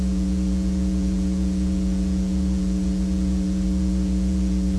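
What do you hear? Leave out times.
Steady electrical mains hum with several higher overtones over faint hiss, unchanging throughout: the only sound on the track of a silent film transfer.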